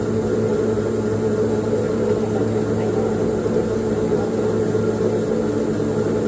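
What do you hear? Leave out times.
RMT TGB14 CNC pipe threading machine running, a steady hum with a clear mid-pitched tone, heard through the machine's enclosure.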